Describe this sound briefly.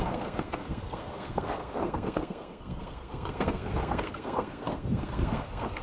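Wind buffeting the microphone over a mountain bike's tyres rolling down a dirt forest trail, with frequent short knocks and rattles from the bike over roots and bumps.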